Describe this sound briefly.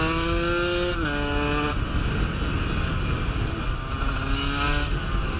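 KTM 125 two-stroke dirt bike engine pulling hard under throttle.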